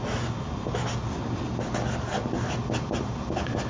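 Felt-tip marker writing on paper: a few short, faint scratchy strokes with light ticks as an arrow and letters are drawn.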